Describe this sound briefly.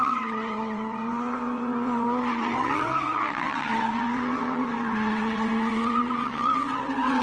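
Supercar engine held at high, steady revs while spinning donuts, with tyre squeal.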